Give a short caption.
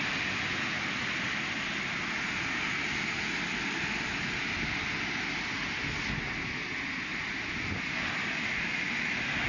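The rollover car wash's blower dryers running, a steady loud blast of air over the car body as the machine dries it.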